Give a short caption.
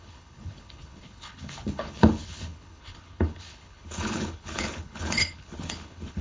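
Chainsaw chain and guide bar handled by hand: irregular metal clinks and knocks with rubbing and scraping.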